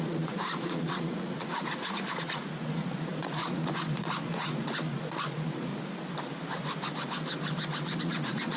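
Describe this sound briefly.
Paper packet being handled and crinkled, in four runs of quick scratchy rustles.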